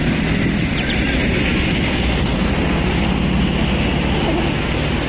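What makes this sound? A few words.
road traffic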